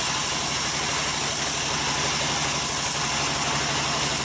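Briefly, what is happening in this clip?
Large sawmill band saw running steadily as its blade cuts lengthwise through a teak log, a loud unbroken machine din with a steady hum and whine.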